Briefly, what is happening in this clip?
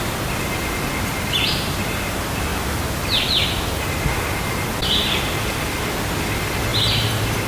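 Birds calling in nature ambience.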